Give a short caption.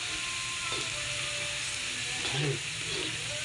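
Food frying in hot oil with a steady sizzle, stirred with a spoon that knocks lightly against the pan now and then, with one sharp click late on.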